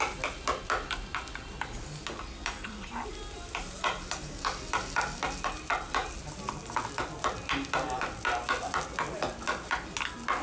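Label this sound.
mixing bowl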